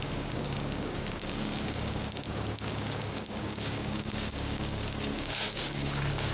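Campfire crackling and popping in scattered sharp snaps over a steady low hum, growing louder and denser about five seconds in.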